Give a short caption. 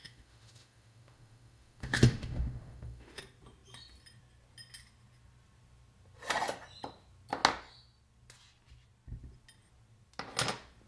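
Metal clunks and clinks as the differential carrier with its ring gear is worked loose from a Toyota G285 rear differential housing.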